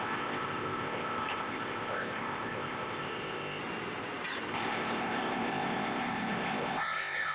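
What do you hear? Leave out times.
Engine assembly line machinery running: a steady mechanical hiss with scattered sharp clicks and a few short high beeps.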